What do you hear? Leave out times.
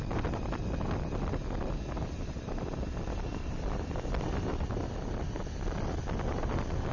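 Heavy wind rumble on the microphone of a moving motorbike, with the bike's engine faintly underneath.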